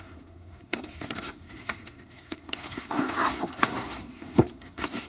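Comic book page being turned by hand: soft paper rustling, with a few sharp clicks and taps from handling the book.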